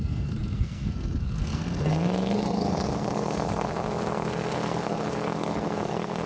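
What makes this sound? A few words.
race car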